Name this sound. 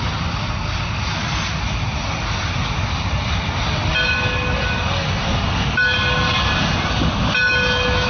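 locomotive bell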